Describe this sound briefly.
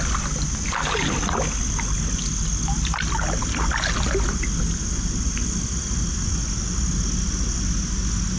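Kayak paddle strokes splashing and dripping in river water.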